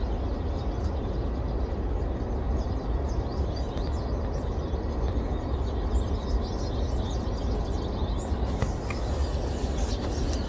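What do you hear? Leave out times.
Outdoor ambience.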